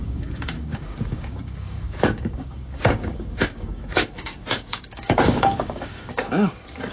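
Mallet striking the spine of a Mora knife to baton it through a small log: about seven sharp knocks at irregular spacing, roughly two a second at their quickest, then a short patch of wood handling as the split pieces fall apart. It is a hard-use test meant to make the blade bend or fail.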